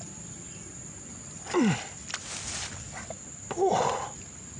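Hands splashing and working in shallow muddy water at an eel hole, with a sharp click and short splash a little past two seconds in. Two short wordless vocal grunts of effort, the first falling in pitch, come about two and four seconds in, over a steady high drone of insects.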